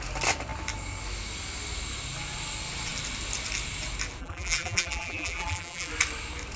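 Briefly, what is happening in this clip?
Calico cat chewing dry kibble.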